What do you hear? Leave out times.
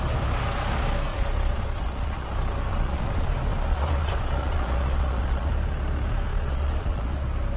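Off-road vehicle's engine running steadily as it drives along a rutted dirt track, heard from on board the vehicle.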